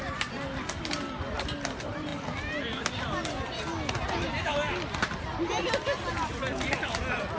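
Children's voices chattering and calling over one another, over a steady low rumble of inline-skate wheels rolling on pavement, with frequent scattered clacks.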